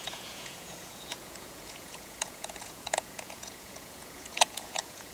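Black woodpecker pecking and chiselling at a tree trunk while foraging: irregular single sharp knocks on the wood, not a rapid drumming roll, with small clusters of blows around the middle and near the end.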